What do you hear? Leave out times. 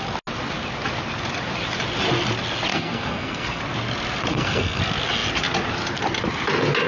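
BMX bike being ridden on concrete.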